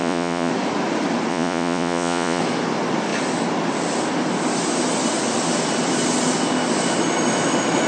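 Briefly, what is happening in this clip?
Tokyu 5050-series electric commuter train standing at a platform with a steady hum from its onboard equipment.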